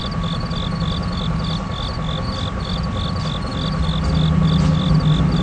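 Crickets chirping steadily, about three chirps a second, over a low steady hum.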